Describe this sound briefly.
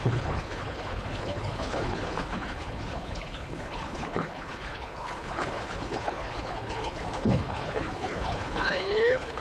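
Six-person outrigger canoe under way: paddles dipping and pulling through the water with splashes, water rushing along the hull, and occasional sharp knocks. Wind buffets the microphone.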